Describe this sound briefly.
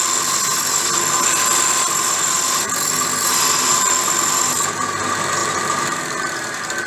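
Pedestal drill press running steadily with a small cutter cutting into the steel dogs of a gearbox gear, back-cutting the dog faces so they stop slipping out of engagement.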